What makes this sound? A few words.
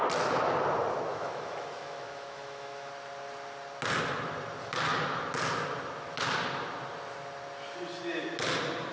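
basketball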